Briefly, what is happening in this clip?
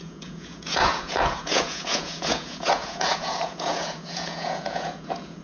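Knife sawing through a toasted everything bagel sandwich on a plastic cutting board, in a run of quick back-and-forth strokes. A few sharp knocks on the board come before and after the cutting.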